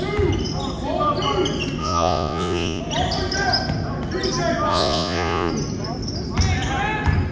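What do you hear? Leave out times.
Basketball being dribbled and bounced on a hardwood gym floor during play, with players' and spectators' voices carrying through the large gym.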